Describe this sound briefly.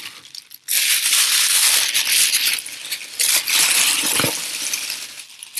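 Paper wrapping being crinkled and torn by hand as an individually wrapped item is unwrapped, in three long spells, after a few light taps and clicks.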